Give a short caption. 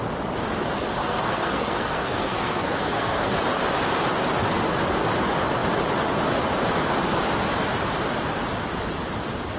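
Small waves breaking and washing up a sandy beach, the surf swelling and fading in three slow surges.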